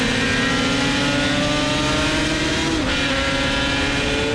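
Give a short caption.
Two-stroke race motorcycle fitted with Martin Johnson expansion-chamber pipes, heard from onboard while it laps a circuit. The engine note climbs as it accelerates and drops quickly at each upshift, falls away for a while as it slows for a corner.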